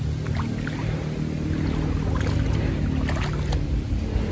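Water sloshing, with small splashes and clicks, as a person wades and reaches into submerged bamboo debris in a shallow stream. Under it runs a low steady hum that fades about four seconds in.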